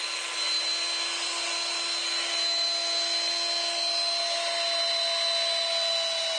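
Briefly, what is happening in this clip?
RIDGID HC-450 hole-cutting machine's electric motor running steadily with a whine while its hole saw cuts a branch hole through a metal pipe.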